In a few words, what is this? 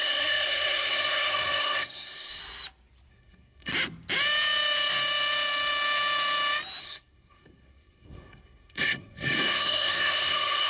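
hammer drill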